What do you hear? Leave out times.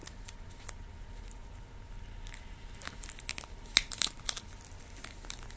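Cellophane shrink wrap being torn off a CD case and crumpled in the hand.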